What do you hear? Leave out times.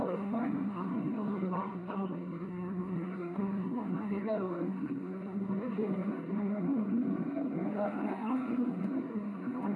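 A motorboat engine running steadily with a low hum, with indistinct voices talking over it.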